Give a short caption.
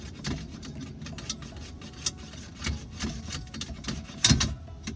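Hand working at the factory radio in a Honda Acty's dash opening: irregular clicks, knocks and scraping as it is pried and rattled in its mount.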